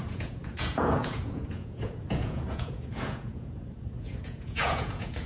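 Wooden panel pieces being handled and shifted on a workbench: a sharp knock about half a second in, light scuffing, then two more short knocks and scrapes near the end.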